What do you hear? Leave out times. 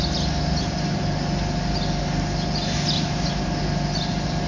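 Outdoor ambience: a steady low rumble with a faint constant hum, and small birds chirping in short calls throughout.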